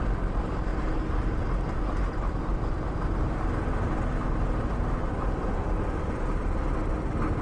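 Motorcycle ridden at a steady speed: its engine running under a steady rush of wind on the rider's camera microphone. The sound cuts off suddenly at the very end.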